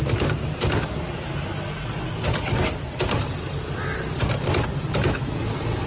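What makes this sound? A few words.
traffic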